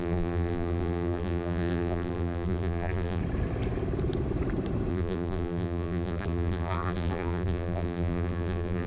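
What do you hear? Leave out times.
Steady low rumble of wind and water at a seawall.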